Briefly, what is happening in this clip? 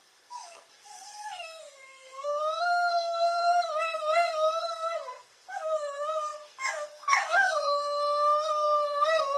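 Shetland Sheepdog howling.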